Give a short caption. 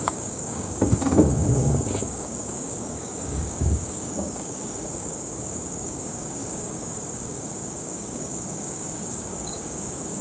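Steady, high-pitched, unbroken trill of insects.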